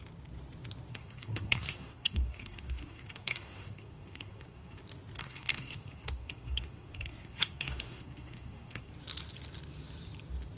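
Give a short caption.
Snap-off utility knife blade cutting and scraping into a bar of dry soap, shaving off flakes in irregular sharp crackles and scrapes.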